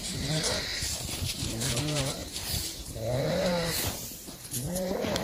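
An animal's voice: about four short, low calls, each gliding up in pitch and back down.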